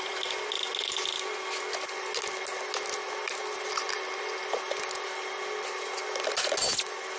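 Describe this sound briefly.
Hand tools and metal engine parts being handled under the car at the crankshaft pulley: scattered small clicks and clinks over a steady faint hum.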